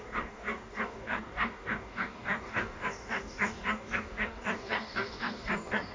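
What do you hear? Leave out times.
BR Standard Class 9F steam locomotive working hard as it pulls away and comes closer.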